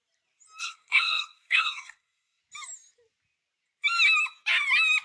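Rottweiler–Boxer mix puppy barking in high-pitched yaps: about four short barks in the first two seconds, a pause, then a quick run of three near the end.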